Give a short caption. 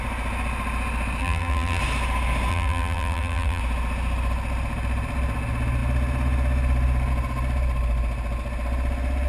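Kawasaki KLR 650 single-cylinder dual-sport engine idling steadily while stopped.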